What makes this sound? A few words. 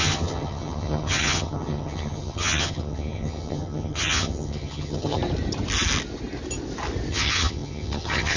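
fishing reel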